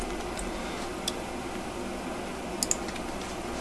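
A handful of light computer-mouse clicks, two close together about three seconds in, over a steady low background hum.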